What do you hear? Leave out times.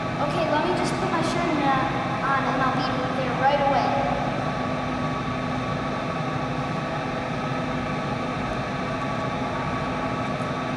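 A steady mechanical hum made of several held tones runs throughout.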